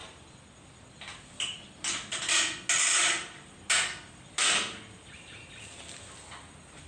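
Metal knocks, clinks and a short rattle from a steering column being handled and fitted into a welded steel tube frame. The knocks come irregularly, with a longer rattle about two and a half seconds in and the loudest knock near four and a half seconds in, then one light knock near the end.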